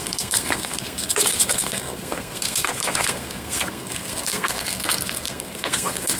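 Plastic snack packet crinkling and crackling as it is handled, in many irregular sharp crackles.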